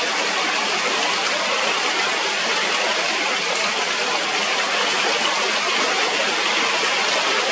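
Heavy rain falling steadily, an even hiss with no breaks and no bird calls.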